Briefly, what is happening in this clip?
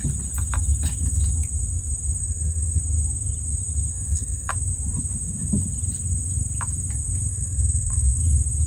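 Insects trilling in one continuous, steady high-pitched drone, over a low rumble and a few faint clicks.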